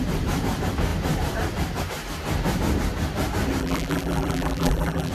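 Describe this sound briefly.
1927 SACM 040T steam tank locomotive and its train running along the line, heard from the open carriage right behind it: a loud, steady rumble of the locomotive and of wheels on the rails, with a low hum underneath.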